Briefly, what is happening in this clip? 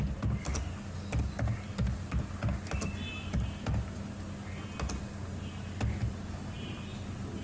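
Typing on a computer keyboard.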